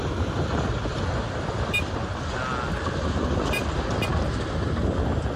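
Wind buffeting the microphone over the low rumble of a large wheel loader's diesel engine as it drives, with a few faint clicks.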